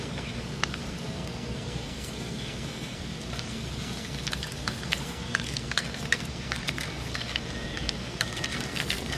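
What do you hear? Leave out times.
Cats chewing and licking wet cat food from metal dishes close up: irregular wet clicks and smacks over a steady low background rumble.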